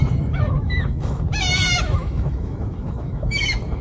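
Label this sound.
animal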